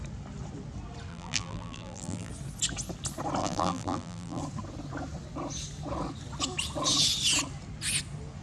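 Long-tailed macaques calling: a run of short grunting calls starting about two and a half seconds in, then a louder, harsh call about three-quarters of the way through.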